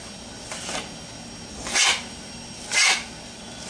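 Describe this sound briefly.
Chef's knife slicing pork loin into thin strips on a plastic cutting board.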